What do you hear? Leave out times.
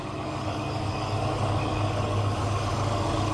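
A diesel locomotive hauling a freight train pulls away and passes by.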